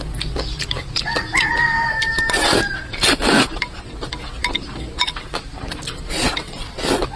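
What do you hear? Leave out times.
A person slurping and chewing noodles, with a run of sharp smacks and slurps.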